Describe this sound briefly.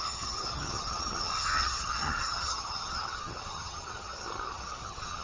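Steady outdoor background hiss with low, uneven wind rumble on the microphone.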